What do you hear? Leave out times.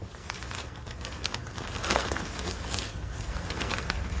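Plastic potting-soil bag crinkling and rustling as loose potting mix is poured from it into a plastic bucket.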